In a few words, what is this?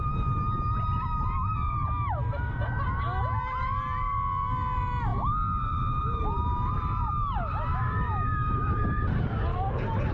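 people screaming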